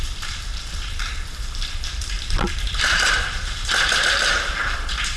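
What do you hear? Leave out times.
Close scuffing and rustling of an airsoft player's clothing and gear as he moves through the debris-strewn building, broken by about six sharp knocks or clicks.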